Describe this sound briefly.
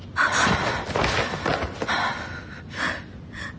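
A woman's breathy gasps and strained breaths, several in a row, without voiced words.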